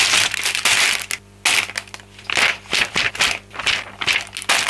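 Clear plastic bags of building bricks being handled, crinkling and crackling in a run of short bursts.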